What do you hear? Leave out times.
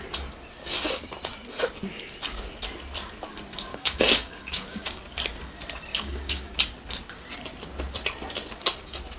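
Close-miked eating sounds: chewing, with many quick, irregular wet mouth clicks and smacks as handfuls of rice mixed with dal are eaten by hand, along with the soft squish of fingers mixing rice on the plate.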